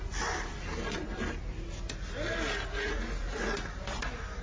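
A long-handled spatula scraping and turning biryani rice in a large metal cooking pot, with sharp clacks of metal on the pot every second or so.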